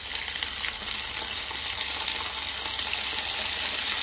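Water poured into a hot kadai of frying onion, green chilli and curry-leaf tempering, hissing and sizzling loudly and steadily as it hits the hot oil.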